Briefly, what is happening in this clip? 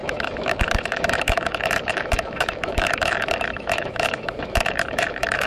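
Heavy downpour: a steady rush of rain.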